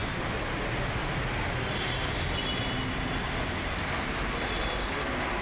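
Steady low background rumble, with faint high tones briefly near the middle.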